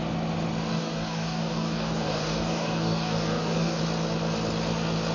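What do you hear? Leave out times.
John Deere self-propelled sprayer's diesel engine running steadily as the machine moves slowly.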